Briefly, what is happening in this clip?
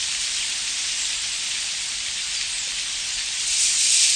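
Outdoor nature ambience.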